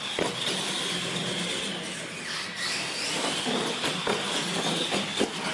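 Radio-controlled monster trucks racing, their electric motors and gears whining high, the whine dipping and then rising again partway through. Several sharp knocks, the last two in the second half, as the trucks hit the ramps and land.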